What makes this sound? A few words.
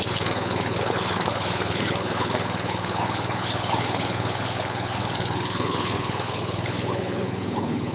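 tractor engine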